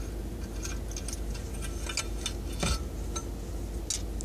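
Scattered small clicks and clinks of a ceiling fan's brass light-kit parts being handled as a light socket is worked loose, with one sharper knock near three seconds in. A steady low hum of the car running with the heat on sits underneath.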